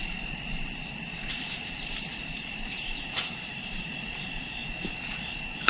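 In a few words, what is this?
crickets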